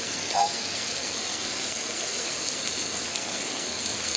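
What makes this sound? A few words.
animal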